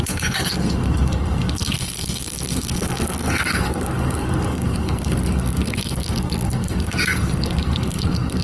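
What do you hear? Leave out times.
Hot tempering oil with cumin seeds and dried red chillies poured onto dal.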